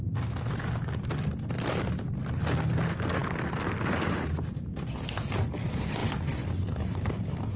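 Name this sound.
food wrapper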